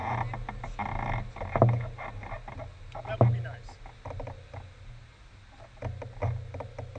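A few sharp knocks and low thuds through the handlebar-mounted camera's housing, the strongest about one and a half seconds in, a second and a half later, and near the end, with faint speech between them.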